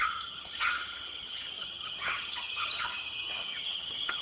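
Tropical rainforest ambience: a steady high insect drone with scattered short bird calls, two louder chirps in the first second and a long thin whistle around the middle.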